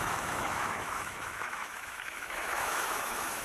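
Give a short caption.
Skis hissing and scraping over wet snow on a downhill run.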